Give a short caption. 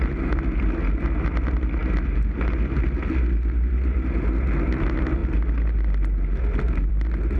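Snowmobile engine running steadily at riding speed, heard from the camera mounted on the sled, with wind buffeting the microphone.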